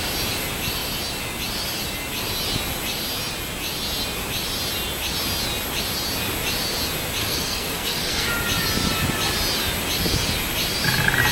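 Robust cicada (minminzemi, Hyalessa maculaticollis) singing from the tree: a steady run of repeated pulsing 'meen' phrases, about three every two seconds.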